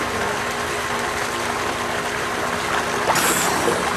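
Swimming pool water moving steadily around a camera held at the water's surface, with a short splash near the end as a swimmer breaks the surface.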